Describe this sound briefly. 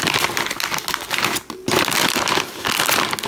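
Plastic food packets and a snack bag crinkling as they are handled and lifted out of a cardboard box, in several bursts.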